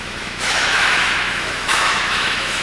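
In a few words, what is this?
impacts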